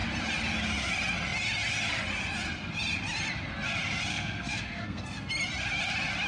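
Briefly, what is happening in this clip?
A large roosting flock of little corellas calling all together: a dense, continuous chorus of many overlapping high screeches.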